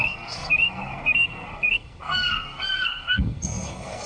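Bird calls: four short, high chirps about half a second apart, then a burst of more complex calls a little after the second mark.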